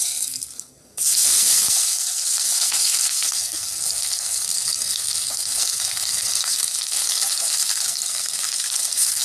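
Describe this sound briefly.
Food sizzling in hot oil in a metal wok while a metal spatula stirs and scrapes against the pan: first cubes of paneer frying, later sliced onions and chillies.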